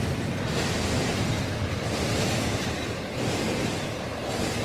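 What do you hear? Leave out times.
Intermodal freight cars (trailers on flatcars and double-stack well cars) rolling past at track speed.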